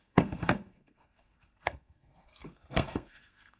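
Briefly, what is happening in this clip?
Metal bread-machine pan, upside down, knocked against a wooden cutting board in a series of thuds to free the baked loaf.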